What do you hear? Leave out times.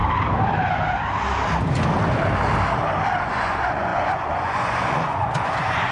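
Rimac Nevera electric hypercar's rear tires squealing as they spin in a smoky drift, the car in full rear-wheel drive with stability control off.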